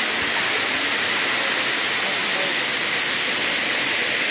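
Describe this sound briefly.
Pradhanpat waterfall: water pouring down a tall rock face and splashing into the pool below, a steady rushing hiss.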